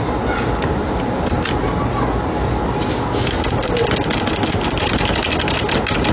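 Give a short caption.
Computer keyboard keys clicking: a few scattered keystrokes.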